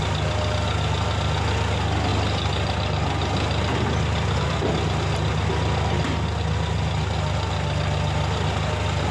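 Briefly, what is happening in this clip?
Case 430 farm tractor engine running steadily as the tractor manoeuvres with its front loader.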